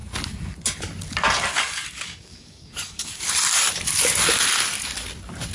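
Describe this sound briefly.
A knife blade shaving and scraping dry wood into curls and fine tinder shavings in short, irregular strokes.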